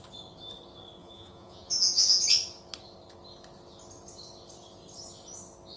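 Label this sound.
bird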